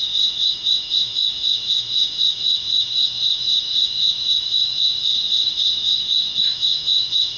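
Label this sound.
insect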